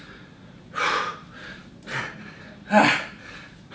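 A man breathing hard from the exertion of bodyweight squats: three short, hard breaths about a second apart.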